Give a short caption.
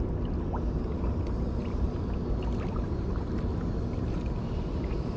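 Steady low rumble of wind on the microphone and sea water at a rocky shoreline.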